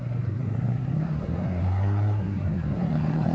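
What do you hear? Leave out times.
Scania P380 heavy-haul truck's diesel engine running loud as the tractor and its lowboy trailer drive past, its pitch rising and falling several times with throttle and gear changes.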